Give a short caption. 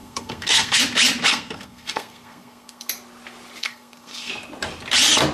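Short bursts of work noise from hands and tools on the furnace's pressure switches and sheet-metal cabinet.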